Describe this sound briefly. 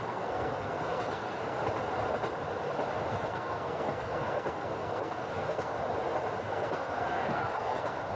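KiHa 40 diesel railcar running along the line: a steady rumble of the wheels on the track, with irregular clicks from the rails throughout.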